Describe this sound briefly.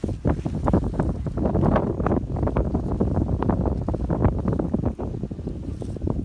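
Strong wind buffeting the microphone.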